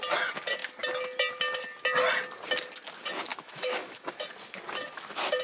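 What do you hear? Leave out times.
A herd of cows walking on a concrete lane: irregular hoof clops, with bells clanking in short ringing notes of the same pitch over and over.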